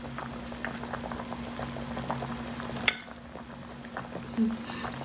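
Beef rib soup with potatoes bubbling at a simmer in a stainless steel pot, with the scrape and knock of a large metal spoon scooping in it and one sharp clink of metal on the pot about three seconds in. A steady low hum runs underneath.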